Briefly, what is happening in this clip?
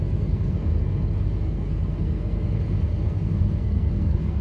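2018 Scania K310UB city bus heard from inside the cabin while under way: the rear-mounted 9-litre five-cylinder diesel runs steadily under road noise.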